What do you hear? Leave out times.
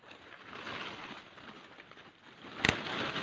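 Leaves and twigs of a jengkol tree rustling and swishing as a leafy branch is pulled in by hand.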